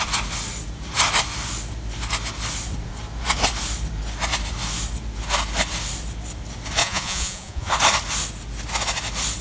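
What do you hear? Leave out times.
A knife slicing thin layers off a block of kinetic sand on a wooden board.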